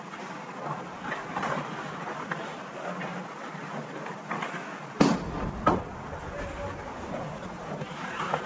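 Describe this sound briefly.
Ice hockey play in an indoor rink: skates scraping and sticks clicking on the ice.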